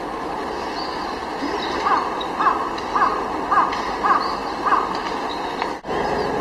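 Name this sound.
crow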